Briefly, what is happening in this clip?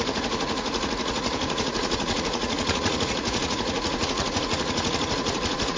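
Electric sewing machine running fast and steadily, its needle stitching through coiled fabric-covered rope. A rapid, even chatter with a steady motor hum.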